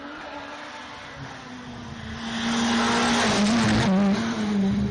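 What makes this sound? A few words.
rally car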